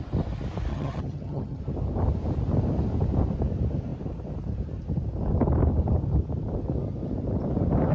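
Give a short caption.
Wind buffeting the phone's microphone in uneven gusts over small waves washing onto a sandy shore.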